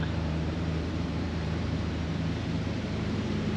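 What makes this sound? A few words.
boat engine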